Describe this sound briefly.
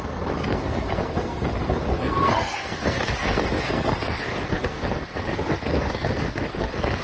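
Vande Bharat Express train passing close alongside at high speed: a loud, steady rush of wind and wheel-on-rail rumble with wind buffeting the microphone.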